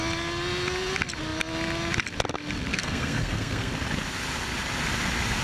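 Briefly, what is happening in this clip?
Suzuki GSX-R1000 inline-four sport bike engine heard from the rider's seat: a low steady note with many sharp crackling clicks on the microphone.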